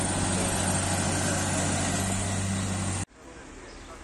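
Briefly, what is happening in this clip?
Roadside traffic noise: a steady low engine hum under a wash of road noise, with faint voices.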